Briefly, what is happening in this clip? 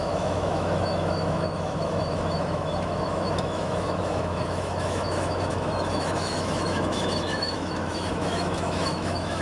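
Komatsu D65P crawler bulldozer's diesel engine running steadily under load, with the clatter and squeal of steel tracks and scraping rock as the blade pushes.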